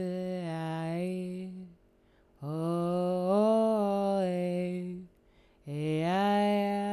rue du lorgeril, Rennes, France - discussion sonore
"dead drops sonore à distance"
Questionnement et détournement du langage sont les sujets abordés à travers l’installation de ces deux Deads Drops sonores. Entre la ville de Rennes et Barcelone les fichiers sonores contenus dans ces Dead Drops constituent un moyen de communication par l’utilisation d’un langage abstrait, voire d’un nouveau langage, à la manière d’Isidore Isou dans son œuvre « traité de brave et d’éternité » ou encore Guy Debord qui explore le détournement au près des lettristes.
Dans la dead drop de Barcelone se trouve l’élocution des consonnes de la description du projet, alors que dans celle de Rennes l’élocution des voyelles. Cela opère donc une discussion entre les deux villes par un dialogue de mise en abîme à la sonorité absurde faisant appel à la notion de répétition et de non-sens.